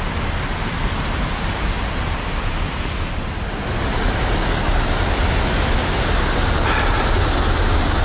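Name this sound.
stream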